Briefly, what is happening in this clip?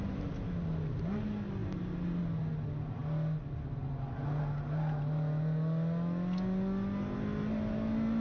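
Mazda MX-5's four-cylinder engine heard from inside the cabin, driven hard on a lap: its revs climb and fall again and again, with sudden jumps in pitch at gear changes, over steady road and tyre rumble.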